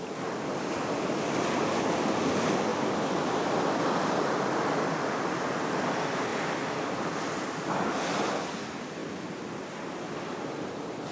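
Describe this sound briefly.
Ocean surf breaking and washing up a sandy beach.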